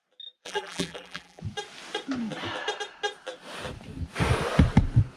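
Metal-detecting pinpointer sounding in short repeated tones while held over a dug-up nail. In the last second and a half there is louder rustling and knocking from handling.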